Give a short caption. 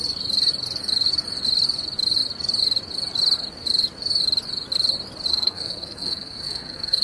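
Crickets chirping in a steady, fast-pulsing high trill.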